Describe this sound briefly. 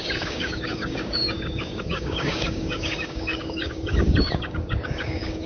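Birds calling in a quick run of short, squawky calls.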